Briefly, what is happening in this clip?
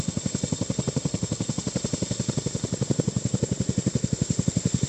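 CH-47 Chinook tandem-rotor helicopter hovering low: steady rotor and turbine noise.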